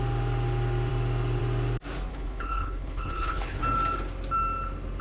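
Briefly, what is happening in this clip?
A car crusher's engine runs steadily.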